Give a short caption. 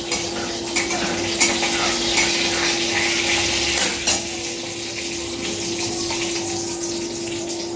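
Hot oil sizzling steadily in a kadhai with mustard seeds and curry leaves just added, over a steady low hum, broken by scattered sharp clicks and clinks of a jar and spatula against the pan.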